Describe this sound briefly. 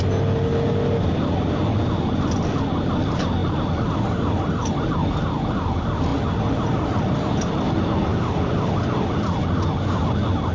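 Police patrol car siren sounding in a fast, rapidly rising-and-falling yelp over the cruiser's engine and road noise at high speed.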